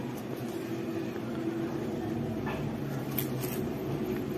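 Steady low machine hum, with a few light clicks and taps about three seconds in as small phone parts are handled on a silicone mat.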